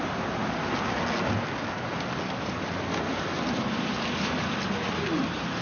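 Footsteps of several people walking briskly on a city sidewalk, over steady outdoor street noise.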